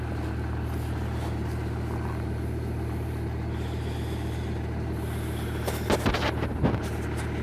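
Volvo V70 2.4 D5 five-cylinder turbodiesel idling steadily just after a cold start in about minus 18 °C. A few brief knocks come about five and a half to six and a half seconds in.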